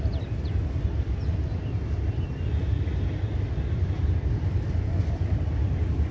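Steady low rumble of outdoor ambience with no distinct event, and a few faint high chirps about a second in.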